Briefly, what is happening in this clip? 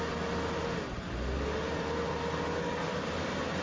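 Skid steer loader's engine running.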